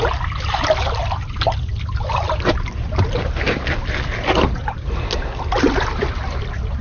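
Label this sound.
water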